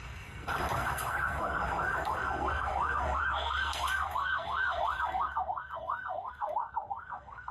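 Ambulance siren, a fast up-and-down wail of about three sweeps a second. It starts suddenly about half a second in and cuts off just before the end.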